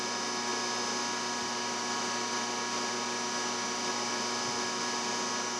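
Diesel injection pump test stand running its high-pressure fuel supply: a steady hum and whine with a hiss of fuel flowing out of the open injector bleeders during high-pressure port-closing (phase) timing of a six-cylinder Bosch inline pump, before the number one plunger cuts off the flow.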